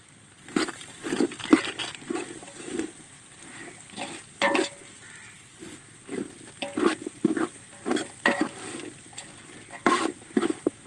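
Steel ladle scraping and stirring through onion, potato and palmyra-tuber masala frying in oil in a large metal pot, in irregular strokes starting about half a second in, over a light sizzle.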